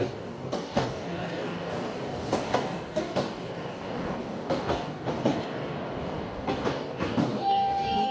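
TTC Toronto Rocket subway train standing at the platform with its rumble and a string of sharp clacks. From about seven and a half seconds in, its three-note door chime sounds, each note lower than the last, about a second apart.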